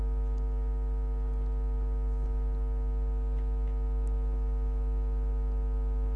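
Steady low electrical hum with a stack of even overtones, the mains hum of the recording setup, unchanging throughout, with a few faint ticks.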